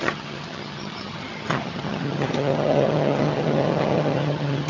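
Volkswagen T3 camper van's sliding side door unlatched with a click and rolled open along its track, a rumbling slide of about three seconds that swells and fades, then a sharp clack near the end.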